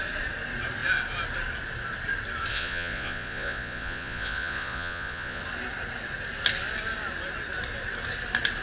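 Distant ball hockey play in a large hall: a few sharp clacks of sticks striking the ball, the loudest about six and a half seconds in and a quick pair near the end, over steady hall noise.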